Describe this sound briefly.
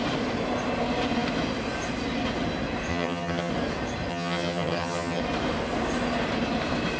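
Intermodal freight train cars loaded with highway trailers rolling past close by: a loud, steady rumble of steel wheels on the rail with scattered clicks over the joints.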